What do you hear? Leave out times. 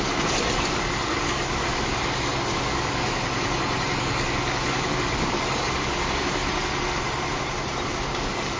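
Caterpillar 3406 inline-six diesel in a 1994 Ford L9000 truck running as the truck drives along.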